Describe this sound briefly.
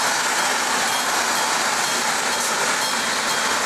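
AŽD 71 level-crossing warning signal's classic electric bell ringing in a steady rhythm, warning of an approaching train.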